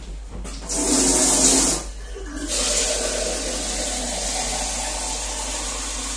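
Tap water running into the espresso machine's plastic water tank as it is topped up: a loud gush about half a second in, then a steady fill for about four seconds that stops near the end.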